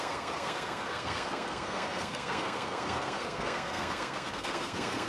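Heavy, wind-driven rain hitting a moving car's windshield and body in a downburst's straight-line winds, heard from inside the car as a steady, dense rush.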